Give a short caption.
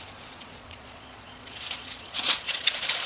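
Dry fallen leaves rustling and crackling as a cat paws and pushes through them, hunting a chipmunk.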